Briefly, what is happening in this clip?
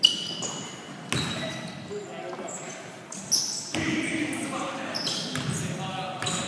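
Basketball bouncing on a hardwood gym floor in a few separate bounces, echoing in a large gym.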